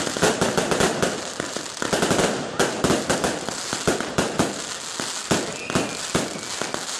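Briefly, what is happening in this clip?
Aerial fireworks display: a dense, unbroken run of rapid bangs and crackling as shell after shell bursts overhead.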